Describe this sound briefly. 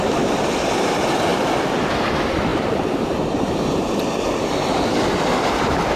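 Surf washing up on a sandy beach.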